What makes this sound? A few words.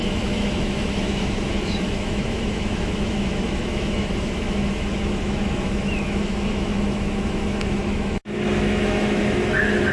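ferry engine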